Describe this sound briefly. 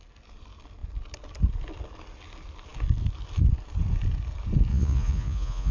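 Mountain bike riding up a dirt road, heard from a camera mounted on the bike or rider.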